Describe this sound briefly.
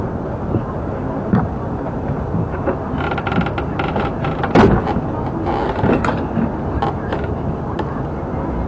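Manual tire changer worked by hand: its steel bar clanking against the changer and a steel wheel rim as a tire is levered off, with scattered sharp metal knocks.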